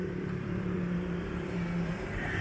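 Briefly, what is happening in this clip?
City road traffic: cars driving past in waves that swell and fade, over a steady low hum.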